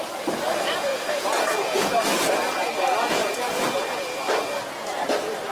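Several people talking at once, with a few sharp knocks scattered through, the loudest about one and two seconds in.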